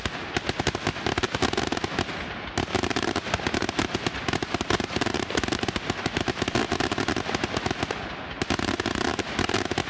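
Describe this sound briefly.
Daytime fireworks display.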